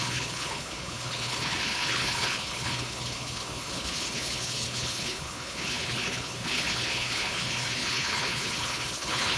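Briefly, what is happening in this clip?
Belt grinder running with steel knife blanks pressed against the belt in repeated passes.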